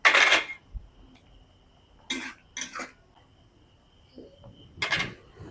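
A cooking utensil scraping and stirring in a pan of potato curry as the last chillies and coriander are mixed in: four short scrapes.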